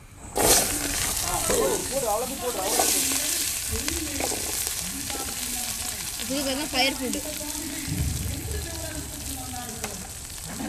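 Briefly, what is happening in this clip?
Freshwater mussels going into a pan of very hot oil.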